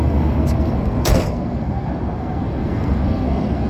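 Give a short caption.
1987 Chevrolet El Camino's engine idling steadily.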